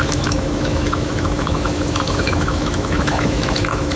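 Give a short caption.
Cardigan Welsh Corgi puppy eating from a bowl: faint, irregular chewing and crunching with many small clicks.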